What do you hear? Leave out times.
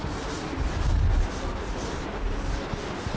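Chalk scratching on a blackboard as the lecturer writes.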